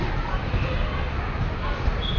Play sound, Zoom H4n+ Soundman OKM II